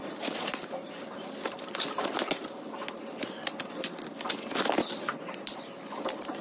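Green husk leaves being peeled and torn off an ear of fresh sweet corn by hand: a run of crisp crackling and rustling tears.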